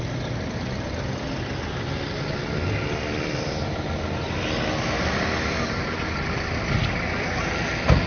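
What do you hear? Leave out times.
Street traffic.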